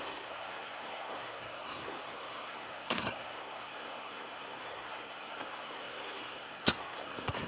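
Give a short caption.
Steady rushing hiss of water spray from a gravity-fed sprinkler, with irregular sharp clicks and cracks over the first two thirds.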